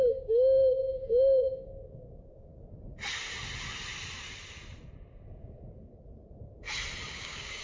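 Rabbit repellent sound track. A steady mid-pitched tone dips and rises three times and stops about one and a half seconds in. Then come two long hisses, each lasting under two seconds.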